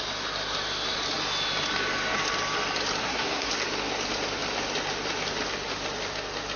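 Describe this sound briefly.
G-scale model train, a Piko BR 204 diesel locomotive hauling ore hopper wagons, rolling on its track.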